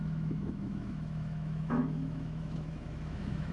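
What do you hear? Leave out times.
Caterpillar bulldozer's diesel engine running with a steady drone, with a few short knocks.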